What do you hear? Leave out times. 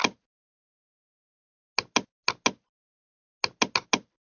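Computer mouse clicks, mostly quick double-clicks, in five short groups with dead silence between them: folders being opened.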